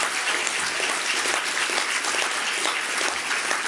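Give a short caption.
Audience applauding steadily.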